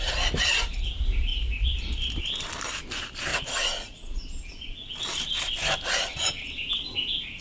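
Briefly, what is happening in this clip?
A cleaver cutting through deep-fried, crispy-skinned pork belly on a wooden chopping block: crunching cuts and knocks of the blade on the board.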